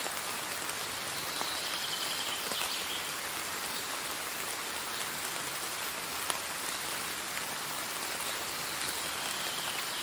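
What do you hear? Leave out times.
Steady rain falling, an even hiss with a few sharp drop ticks scattered through it.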